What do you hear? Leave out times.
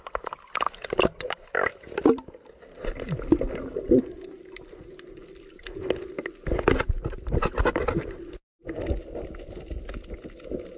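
Muffled, uneven water sloshing and gurgling heard through an underwater camera housing, with scattered knocks as the diver moves.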